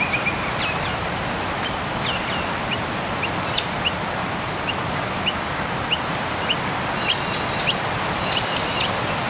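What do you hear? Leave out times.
Several wild birds calling.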